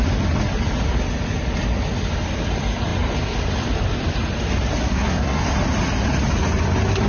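A 4x4 heard from inside its cabin, engine and tyres making a steady heavy rumble as it drives over a gravel riverbed and through shallow stream water. The rumble grows a little heavier near the end.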